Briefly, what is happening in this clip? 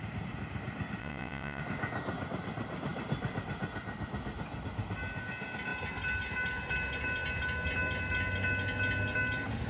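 Freight cars rolling past on the rails with a steady rumble and wheel clatter.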